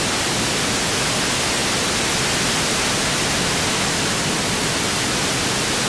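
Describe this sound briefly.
Stereo white noise, a loud, steady, even hiss that never changes: the Ganzfeld stimulus that floods hearing with uniform, featureless sound.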